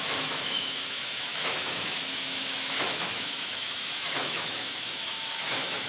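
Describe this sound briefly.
Automatic pail handle forming machine running through its cycle.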